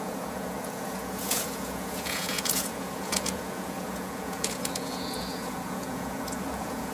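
Dry straw nest bedding crackling and rustling in a few short bursts as a Sussex hen shifts on her nest and picks at the straw, over a steady low hiss. A faint, short high chirp comes about halfway through.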